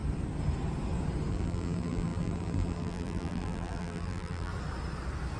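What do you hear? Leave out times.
Steady low rumble of an International LoneStar semi truck's diesel engine and road noise, heard from inside the cab as the truck drives along the highway.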